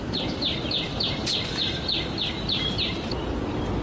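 A bird calling a quick series of about ten short, high notes, each sliding down in pitch, about three a second, stopping about three seconds in.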